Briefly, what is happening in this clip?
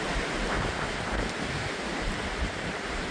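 Wind blowing on the microphone: a steady rushing with irregular, gusty low buffeting.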